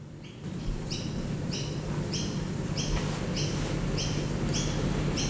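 Repeated short high-pitched chirps, about two a second, over a low steady hum.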